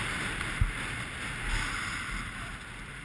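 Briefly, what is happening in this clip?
Skis hissing and scraping over packed snow on a fast downhill run, mixed with wind rushing over the microphone.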